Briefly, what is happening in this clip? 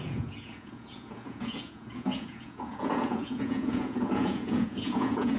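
Kitchen clatter.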